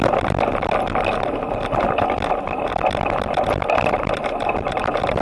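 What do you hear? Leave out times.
Riding noise of a bicycle heard through a handlebar-mounted camera: a steady rush of tyres and wind with many small rattling clicks throughout.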